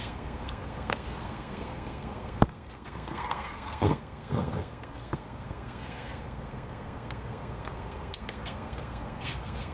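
Handling noise as a camera is set down, then a few scattered clicks and knocks of someone moving about a workshop over a steady low hum. The sharpest click comes about two and a half seconds in.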